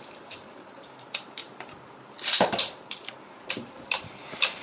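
Beyblade spinning tops clashing and knocking against the walls of a clear plastic stadium: a string of sharp, irregular plastic clicks and clacks, loudest in a quick cluster a little past halfway.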